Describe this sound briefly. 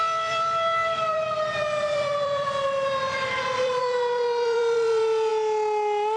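Federal Signal 2001 electromechanical rotating tornado siren sounding its test tone.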